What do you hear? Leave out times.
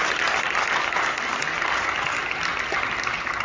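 Audience applauding.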